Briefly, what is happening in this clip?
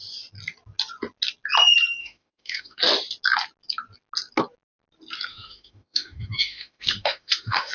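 People eating chicken leg pieces with rice: wet chewing, lip smacks and small clicks coming irregularly, with a few soft rustling breaths between them.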